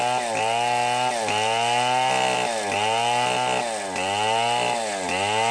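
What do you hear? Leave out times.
Stihl chainsaw engine running at high revs.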